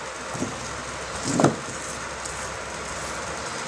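Steady low background noise with one short dull knock about one and a half seconds in.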